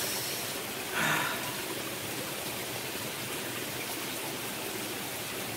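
Mountain stream flowing in a steady, even rush, with one brief soft noise about a second in.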